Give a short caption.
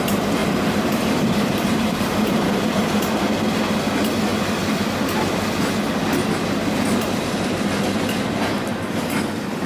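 Freight train rolling slowly through a yard behind a Canadian Pacific diesel road-switcher locomotive. Steel wheels click irregularly over the rail joints and give the odd light squeal, over the steady hum of the locomotive's diesel engine.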